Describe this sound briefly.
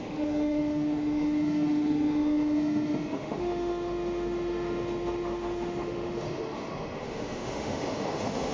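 Indian Railways electric passenger train passing close by.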